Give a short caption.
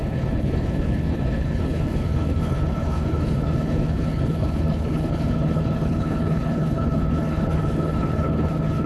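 A helicopter in flight: a loud, steady drone of engine and rotor, a deep rumble with a few steady whining tones above it.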